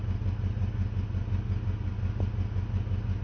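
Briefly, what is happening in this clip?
1985 Ford Mustang GT's 5.0-litre V8 idling steadily through its stock exhaust, with an even low pulsing rumble, while warming up after a cold start.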